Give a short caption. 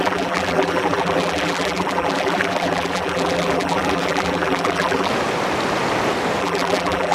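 Shallow river rapids rushing over rocks, a steady wash of water heard from just above the surface, flecked with small splashes.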